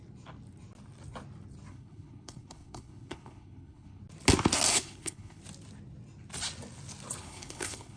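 Plastic cling wrap pulled off its roll and torn off against the box's cutter, a loud, short ripping about four and a half seconds in. Then the wrap crinkles as it is wrapped tightly around the food. Faint hand-handling clicks come before the rip.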